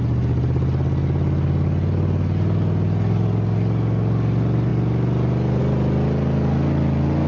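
A 1988 Chevrolet pickup's engine pulling under way, heard from inside the cab. It holds steady, climbs slowly in pitch for a few seconds, then drops suddenly near the end as the transmission upshifts.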